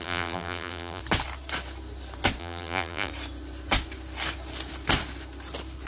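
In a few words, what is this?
chopping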